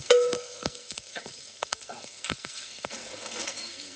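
Stirring in a pan on the stove: a utensil clicking and scraping against the pan over food frying with a light sizzle, with one ringing clink about a third of a second in.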